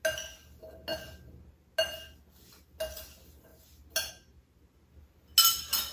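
Small glass dish tapped against the rim of a glass mixing bowl while cinnamon sugar is knocked out of it onto chopped apples: sharp glass clinks with a short ring, about one a second. Near the end comes a quicker, louder cluster of clinks.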